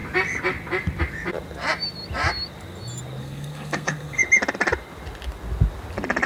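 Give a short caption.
Ducks quacking in fast runs of short calls.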